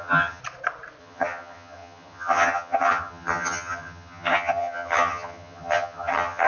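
Screwdriver prying at the seams of a Miyako blender's plastic motor housing: irregular clicks, snaps and scrapes of plastic as the case is levered apart.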